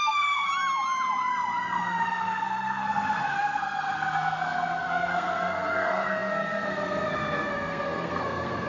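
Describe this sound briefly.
Fire engine's siren wailing, its pitch rising and falling slowly.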